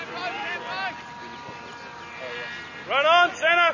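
Voices shouting on an open sports field: faint calls in the first second, then two loud, drawn-out, high-pitched shouts in the last second.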